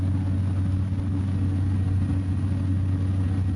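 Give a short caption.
Small propeller plane's engine and propeller droning steadily, heard from inside the cabin during the climb after takeoff.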